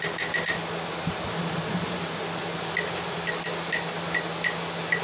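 Light clinks of a ceramic bowl knocked against a glass baking dish as cornflour is tapped out of it: four quick clinks just after the start, then several single ones spread over the second half, over a steady low hum.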